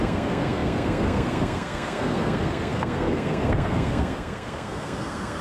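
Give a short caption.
Whitewater rapids rushing and splashing around a kayak, heard from the boat with spray and water hitting the microphone.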